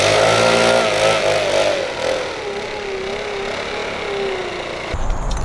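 A motor vehicle engine running, its pitch wavering up and down. It cuts off abruptly about four and a half seconds in and gives way to a low rumble.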